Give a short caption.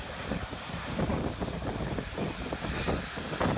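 Airbus A330 jet engines running at low power as the airliner taxis onto the runway, a steady hum and a faint high whine over a gusty rumble of wind on the microphone.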